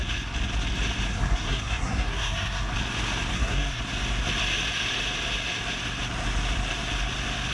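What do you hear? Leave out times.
Cruiser motorcycle's engine running steadily while riding at road speed, with wind rushing over the microphone.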